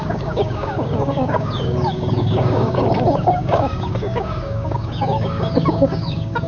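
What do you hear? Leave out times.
Chickens clucking and calling, many short calls overlapping, with a few louder calls and a steady low hum underneath.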